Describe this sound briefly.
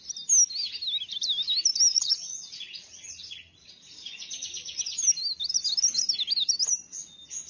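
Caged cikrak daun, a small leaf warbler, singing.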